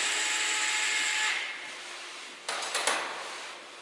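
Cordless drill running for about a second and a half as it works a screw on a capacitor's terminal, then a few sharp clicks about two and a half seconds in.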